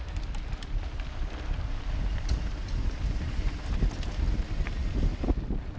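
Wind buffeting the microphone of a mountain bike's action camera as the bike rolls down a dirt trail, over a steady rumble of knobby tyres on the ground and scattered rattling clicks from the bike.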